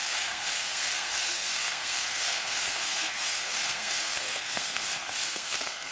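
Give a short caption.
Maltese ground-firework wheel spinning, its gerbs burning with a loud, steady, high hiss that pulses quickly in and out as the wheel turns.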